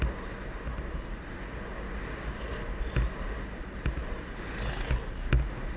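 Steady low rumble of wind on the microphone and road noise from a moving vehicle on a paved road, with a few sharp knocks.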